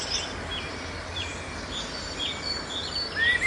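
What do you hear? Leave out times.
Small birds chirping and singing throughout, with short rising and falling calls and quick high trills, over a steady low rumble.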